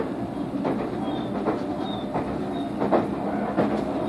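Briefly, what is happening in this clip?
Tobu 500 series Revaty electric train running at speed, heard inside the passenger car: a steady low rumble with frequent sharp clicks of the wheels passing over rail joints.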